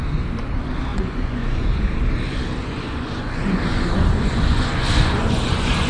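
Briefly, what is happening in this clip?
Blackshape single-engine propeller light aircraft on landing approach.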